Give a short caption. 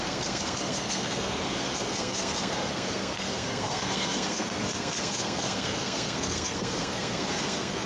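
Sanford Design Ebony graphite pencil scratching on 24 lb bond paper in runs of short, quick strokes with pauses between them. The sound is faint.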